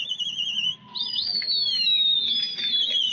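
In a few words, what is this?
whistle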